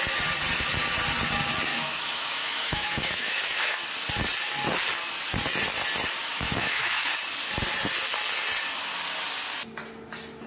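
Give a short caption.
Handheld angle grinder with a cutting disc cutting through a stainless steel handrail tube.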